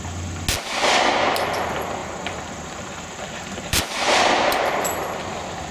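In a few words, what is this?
pistol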